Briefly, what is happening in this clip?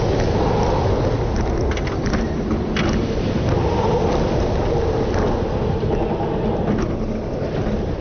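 Onboard sound of an RMC single-rail roller coaster train running through its course: a loud, steady rumble of wind buffeting the microphone and the wheels on the steel rail, with scattered clicks and rattles.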